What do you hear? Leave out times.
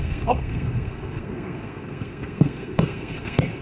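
Footballs kicked hard in a shooting drill.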